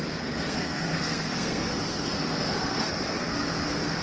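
Passenger train running, a steady loud noise that does not let up.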